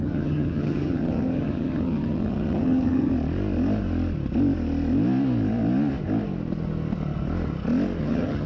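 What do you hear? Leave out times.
Dirt bike engine under load while being ridden, revving up and falling off again and again with the throttle.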